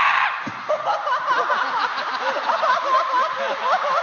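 Several people laughing at once, many voices overlapping, with a brief louder burst at the very start.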